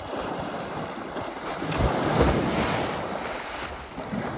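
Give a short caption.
Heavy water splashing and churning from an African elephant plunging and surging through the river close by.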